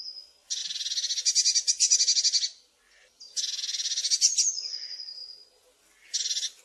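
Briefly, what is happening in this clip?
Eurasian blue tit singing.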